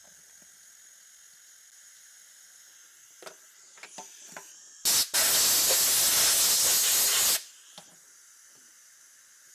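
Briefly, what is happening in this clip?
Aerosol cleaner sprayed onto a corroded electrical connector: a quick run of short spray bursts ending in a longer blast.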